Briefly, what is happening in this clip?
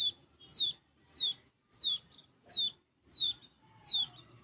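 Wild quail chick peeping.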